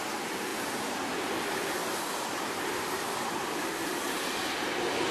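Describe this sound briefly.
Container freight train passing close: the steady rushing rumble of wagon wheels rolling on the rails, swelling as the front of the train goes by, with a faint regular clatter of wheels over the track.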